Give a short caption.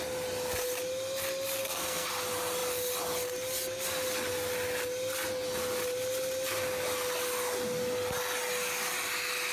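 Craftsman shop vac running with a steady, slightly wavering motor whine over a rush of air, sucking up a spill from the floor, with irregular crackles and knocks as it works.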